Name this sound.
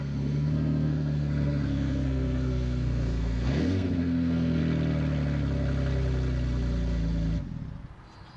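car exhaust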